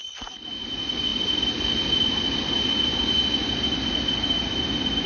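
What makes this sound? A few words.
river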